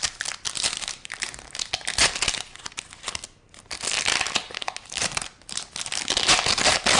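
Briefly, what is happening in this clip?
Foil wrapper of a hockey card pack being torn open and crinkled by hand, the crackling loudest in two long stretches through the first two-thirds.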